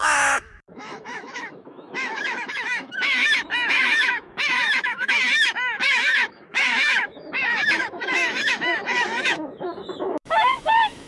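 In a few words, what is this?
bird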